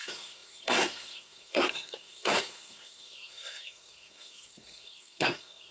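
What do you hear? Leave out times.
A hatchet-shaped meat cleaver chopping through raw beef rib bones on a wooden chopping board.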